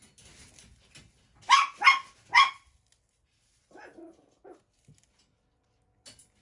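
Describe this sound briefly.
A dog barking.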